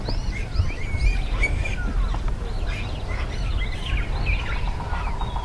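Several wild birds calling, a busy mix of short chirps and whistles that rise and fall, over a low steady rumble. About four and a half seconds in, a steady high tone joins them.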